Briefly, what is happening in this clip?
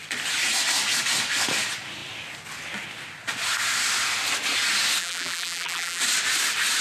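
Hand wet sanding of a painted truck fender with 800-grit sandpaper wrapped around a wet Scotch-Brite pad: quick back-and-forth scrubbing strokes, stopping briefly a few times. The sanding cuts through the fresh top coat for a fake patina finish.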